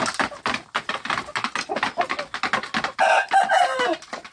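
Chickens pecking grain from a plate on concrete: a rapid, irregular patter of beak clicks. About three seconds in, one chicken gives a loud call that lasts about a second and falls in pitch at the end.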